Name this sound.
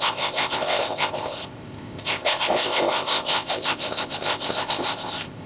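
paintbrush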